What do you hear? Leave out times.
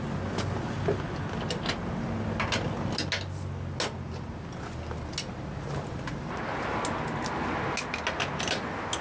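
A socket ratchet wrench on car wheel nuts, giving scattered ratcheting clicks over a steady background hiss.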